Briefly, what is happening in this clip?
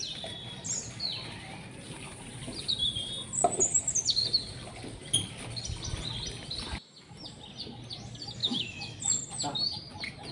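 Birds chirping and calling.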